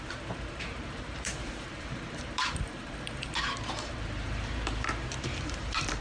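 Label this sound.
LEGO bricks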